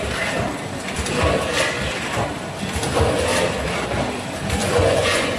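Vertical form-fill-seal packing machine for chips running through its bagging cycle, a repeating mechanical clatter with clicks coming about every one and a half to two seconds.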